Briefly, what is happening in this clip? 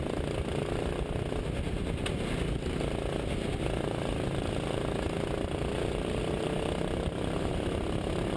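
Rental go-kart's small engine running at speed, heard from on board, its pitch rising and falling slowly as the kart accelerates and slows. A steady rushing noise runs under it throughout.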